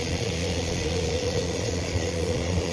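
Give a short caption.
Electric subway train running through a tunnel, heard from inside the car: a steady rumble of wheels on rail.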